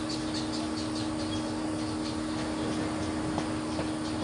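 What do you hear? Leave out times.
Outdoor ambience at a swamp: a steady low hum over continuous background noise.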